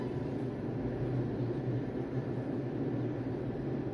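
R142 subway train at an elevated station platform, giving off a steady low hum from its on-board equipment with no wheel or rail noise.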